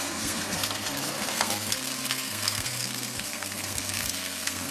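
Sliced red and green peppers sizzling and crackling in hot vegetable oil in a frying pan over high heat, roasting until their skins blister. A few sharp clicks come from metal tongs turning them in the pan.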